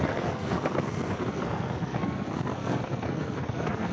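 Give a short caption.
Roadside traffic noise with people talking.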